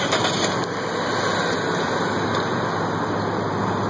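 Steady outdoor background hum, like distant traffic or an idling engine, with a few faint light clicks in the first second.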